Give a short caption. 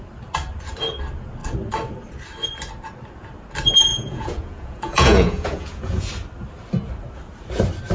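Plastic spatula knocking and scraping at hardened caramelised sugar stuck fast to a non-stick frying pan.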